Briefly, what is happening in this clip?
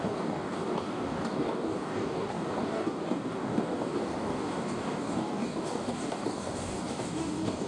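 JR Freight container wagons rolling past on their flat cars, wheels clicking steadily over the rail joints.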